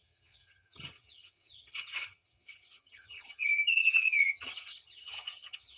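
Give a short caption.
Brown-chested jungle flycatcher singing.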